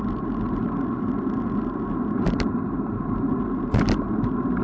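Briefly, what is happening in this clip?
Steady riding noise of a bicycle on a paved path, heard from a camera on the bike or rider.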